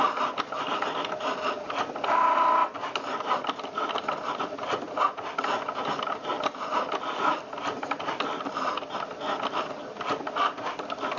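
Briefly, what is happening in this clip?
Cricut Joy cutting machine running a cut: its small motors whir in short changing runs as the blade carriage moves side to side and the mat feeds in and out, the pitch shifting with each move.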